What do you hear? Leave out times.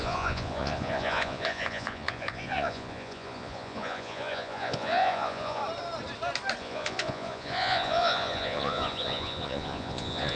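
Players and spectators calling and shouting on an outdoor football pitch, many short shouts one after another, with a few sharp knocks.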